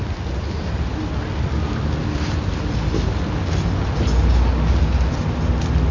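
Winter street ambience: a steady low traffic rumble under a hiss, growing louder about four seconds in, with a few faint knocks.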